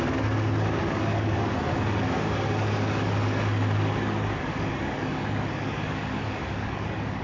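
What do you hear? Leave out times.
JR Hokkaido H100 diesel-electric railcar pulling out, its diesel engine running hard under load.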